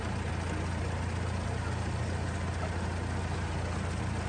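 Engine of a miniature amusement-park train locomotive running steadily as the train rolls along the track, a loud, even low drone.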